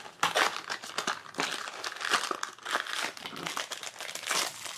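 Hands tearing open a small cardboard blind box and crinkling the wrapper inside, in a run of irregular rustles and tears.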